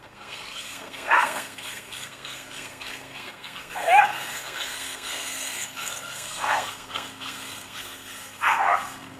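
A dog barks four times, roughly every two and a half seconds. Under the barks an electric Traxxas Slash RC car with a brushless motor makes a steady, busy noise as it drives across the grass, with many small clicks in it.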